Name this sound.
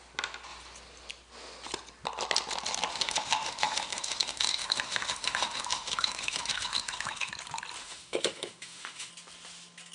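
plastic wrap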